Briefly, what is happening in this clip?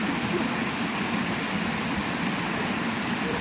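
Shallow water rushing steadily down a sloping concrete spillway, an even, unbroken rush.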